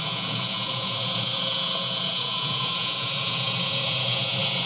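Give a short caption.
Steady whirring of the small electric motors of Car System model vehicles, a Unimog and an Econic truck, driving around the layout.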